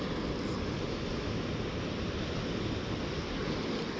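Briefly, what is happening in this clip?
Steady rumble of wind buffeting the microphone, mixed with ocean surf.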